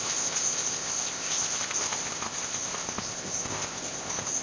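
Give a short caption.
Steady high-pitched drone of insects in the grass, with irregular light taps and patter scattered through it.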